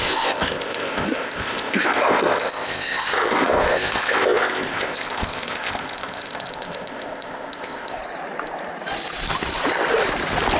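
Spinning reel being cranked to retrieve a spoon lure, its gearing giving a high, fast, even whir of ticks, with a few knocks from handling the rod.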